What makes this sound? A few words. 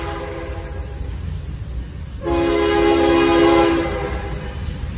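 train horn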